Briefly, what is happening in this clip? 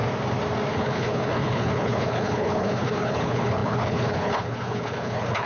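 Typewriter-style typing.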